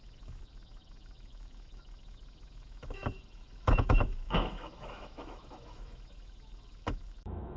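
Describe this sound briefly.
Dashcam audio from inside a car.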